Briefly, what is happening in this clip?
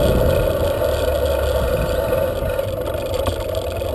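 Wind rushing over a bike-mounted camera's microphone and bicycle tyres rolling on the road.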